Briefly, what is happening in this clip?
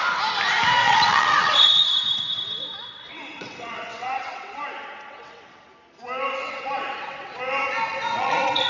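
Indoor basketball game on a hardwood court: a ball bouncing, players and spectators shouting and talking in a large echoing gym, and a few short, high referee's whistle blasts.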